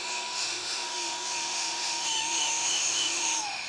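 Angle grinder running with a steady whine as its disc grinds down a fresh weld on an aluminum outboard skeg; near the end it is switched off and the whine falls in pitch as the disc spins down.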